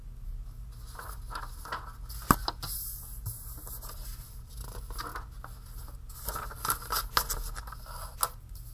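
Sheets of paper being slid and shuffled on a desk: rustling in two stretches, with a sharp tap about two seconds in that is the loudest moment and a couple of lighter taps near the end.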